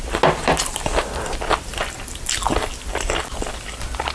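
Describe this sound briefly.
Close-miked eating sounds of a person chewing chicken biryani and tandoori chicken by hand: a steady run of short mouth clicks and smacks, with a few louder bites.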